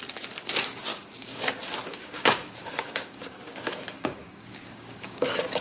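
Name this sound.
plastic bag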